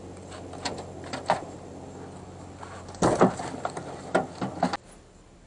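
Knocks and clatter of hands and gear against an aluminium boat's side: a few single knocks, then a rapid cluster of sharp knocks about three seconds in. Under them runs a steady low hum that cuts off near the end.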